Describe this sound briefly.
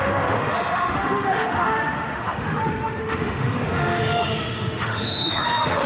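Live gym sound of a basketball game: a basketball bouncing on the hardwood and a hubbub of players' voices, echoing in the hall. It is broken by three brief gaps where clips are cut together.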